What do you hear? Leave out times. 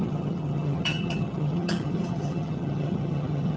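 A metal spoon clinking and scraping against a steel karahi pan and plate as thick meat curry is dished out, a few sharp clinks spread far apart, over a steady low hum.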